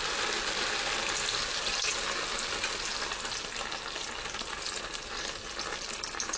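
Minced beef and onions sizzling in a hot frying pan as beef stock is poured in: a steady hiss with scattered crackles, easing off slightly towards the end.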